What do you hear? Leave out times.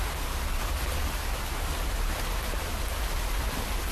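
Heavy downpour.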